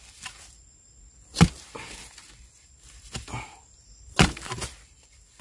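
Two sharp chopping strikes about three seconds apart, with faint rustling between them: a hand tool hacking at a bamboo shoot.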